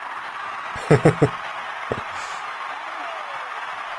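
A man laughs briefly, three quick chuckles about a second in, over a steady, muffled stadium crowd noise from a rugby league broadcast playing in the background.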